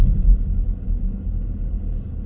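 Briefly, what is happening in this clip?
A car driving on city streets: steady low road rumble and engine hum.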